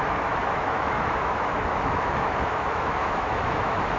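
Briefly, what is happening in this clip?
Steady rolling noise of a bicycle ride: tyres running on the bike lane with wind rushing past, an even sound without breaks.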